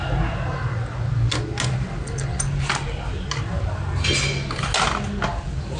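A few faint, scattered metallic clicks and clinks of motorcycle engine parts being handled during reassembly, the sharpest about four and a half seconds in, over a low steady hum.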